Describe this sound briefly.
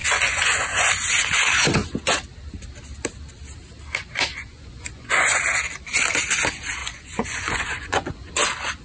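Sheets of scrapbook paper being handled and leafed through, rustling and sliding against each other in irregular stretches, with occasional small ticks and taps.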